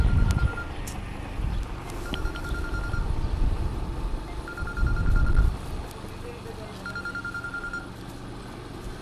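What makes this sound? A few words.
motorcycle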